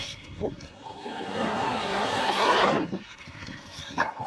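Arrma Kraton 6S RC truck's brushless motor whining up in pitch as it accelerates, with a rushing noise, dropping off about three seconds in. A shorter burst follows. Wind rumbles on the microphone throughout.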